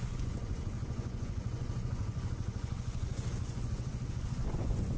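A motorcycle being ridden: its engine runs steadily under a loud, constant low rumble of wind and road noise.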